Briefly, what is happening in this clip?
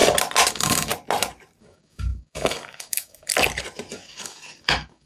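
Stanley knife blade sawing through a thin plastic drinks bottle.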